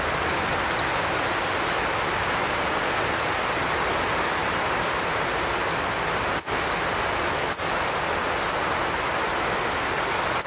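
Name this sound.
bird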